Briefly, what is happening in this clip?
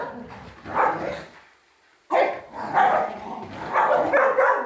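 Dogs barking in irregular bursts while they play-wrestle.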